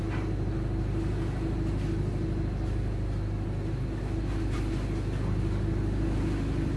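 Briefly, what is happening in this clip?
Ship's engine running with a steady low drone and an even hum.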